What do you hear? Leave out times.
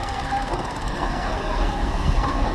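Wind noise buffeting the microphone of a camera mounted on a moving bicycle, growing a little louder through the stretch, with faint voices in the background.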